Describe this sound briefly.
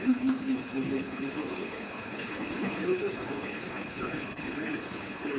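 Restaurant room sound: a steady hum with a constant high whine and muffled television speech in the background, and a few brief soft crackles as a large hot naan is torn apart by hand.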